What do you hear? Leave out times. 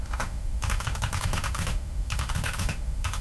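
Fast typing on a Redragon K530 Draconic 60% mechanical keyboard with Outemu brown tactile switches: a dense, continuous clatter of key clicks with a few short pauses.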